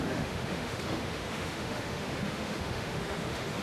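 Steady wash of ocean waves with wind noise buffeting the microphone.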